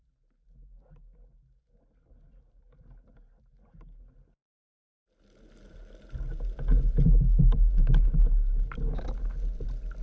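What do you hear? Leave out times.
Underwater noise heard through an action camera's waterproof housing.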